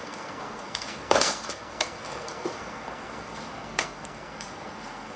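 Metal serving tongs clinking against stainless steel food trays while a pita is filled: a louder clatter about one and a half seconds in, then a few lighter clicks, over steady room noise.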